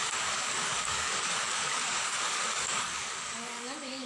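Potato cutlets deep-frying in hot oil: a steady sizzle of bubbling oil with a few faint pops.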